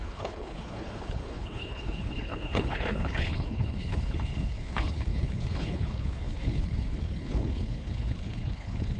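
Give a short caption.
Wind rushing over the microphone of a moving bicycle, with a constant low rumble of city traffic and riding.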